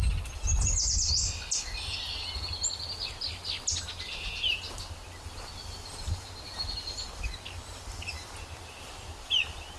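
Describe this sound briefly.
Songbirds singing and calling all around.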